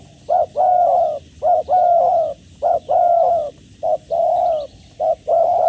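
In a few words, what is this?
dove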